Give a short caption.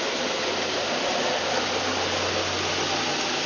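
N gauge model steam locomotive running along the track: a steady rushing hiss of its motor and wheels on the rails, which jumps in level abruptly a few times.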